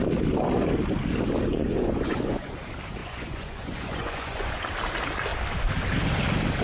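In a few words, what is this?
wind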